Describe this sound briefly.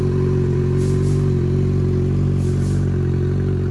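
Yamaha XJ6 Diversion's 600 cc inline-four engine idling steadily through an aftermarket end-can exhaust.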